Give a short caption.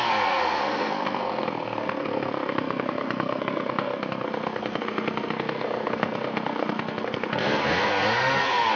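Homelite Super 1050 automatic two-stroke chainsaw with a 42-inch bar and .404 chain, running steadily at low speed.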